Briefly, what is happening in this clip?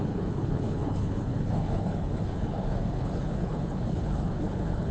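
MTR K-train (Hyundai Rotem electric multiple unit) running, heard from inside the car as a steady low rumble of wheels on rails.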